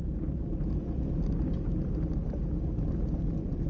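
Steady low rumble of wind buffeting and road vibration picked up by an action camera mounted on a racing bicycle's handlebars, riding in a bunch over a brick-paved street, with faint scattered clicks.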